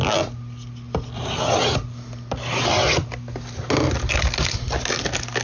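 Plastic shrink wrap on a cardboard trading-card blaster box being slit and scraped with a pointed tool: two long rasping strokes, then a run of quicker scratches and clicks.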